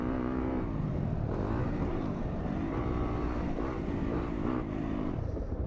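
Four-stroke single-cylinder engine of a 2015 Yamaha YZ250F dirt bike under riding load, its pitch rising and falling several times as the throttle is opened and rolled off.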